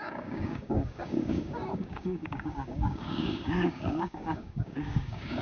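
Large predators growling over a kill, with many short, low, rough growls one after another.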